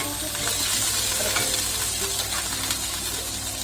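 Spice paste frying in hot oil in a wok: a loud sizzle that starts suddenly as the paste hits the oil and keeps hissing steadily.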